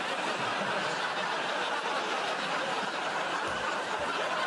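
Studio audience laughing, breaking out at once and carrying on steadily at a high level.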